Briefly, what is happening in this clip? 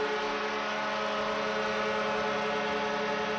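Arena goal horn blaring in long, steady blasts over a cheering crowd, signalling a home-team goal.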